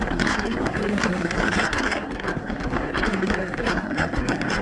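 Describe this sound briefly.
Mountain bike riding over a dirt singletrack: a steady rumble of tyres and wind on the microphone, with constant small rattles and clicks from bumps in the trail.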